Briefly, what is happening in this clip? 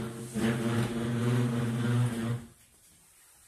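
A tall wooden wardrobe being pushed across a tiled floor, its base scraping and juddering with a low, steady droning hum.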